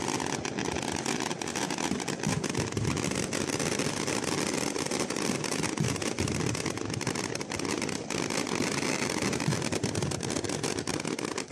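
Fireworks display: many shells bursting in quick succession, a dense, unbroken run of loud booms and crackling.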